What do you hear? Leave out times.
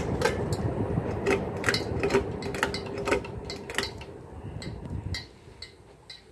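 Bead pull chain on a Craftmade ceiling fan's light kit swinging and ticking against the glass globe and fixture.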